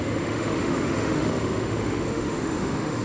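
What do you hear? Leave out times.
Diesel engine of a double-decker coach running steadily as the bus moves slowly along the street, with traffic noise around it.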